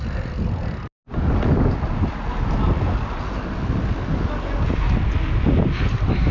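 Mountain bike being ridden: wind rumbling over the action-camera microphone, with tyre and trail noise underneath. The sound cuts out completely for a moment about a second in, then carries on steadily.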